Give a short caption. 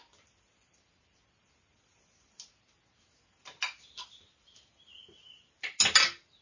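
Irregular plastic clicks, knocks and rattles of injector connector plugs and the wiring harness being unplugged and pulled off a BMW N57/N47 diesel engine.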